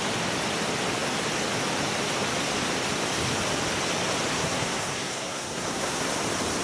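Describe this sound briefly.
Günster Wasserfall, a mountain waterfall cascading down a rocky gorge.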